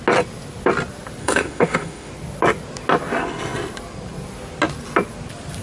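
Cleaver chopping garlic on a wooden board: about seven sharp knocks roughly half a second apart, then a short scrape as the minced garlic is gathered onto the blade, and two last knocks near the end.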